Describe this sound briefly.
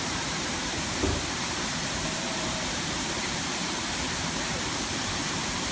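Man-made waterfall pouring over stone walls into a pool: a steady rush of falling water.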